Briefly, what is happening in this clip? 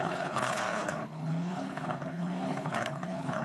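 1971 Ford Mustang Mach 1's V8 idling through its exhaust.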